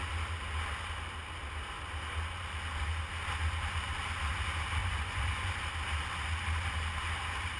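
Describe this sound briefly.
Honda CBR250R's single-cylinder engine pulling away and accelerating through the gears, its pitch climbing and dropping at each upshift.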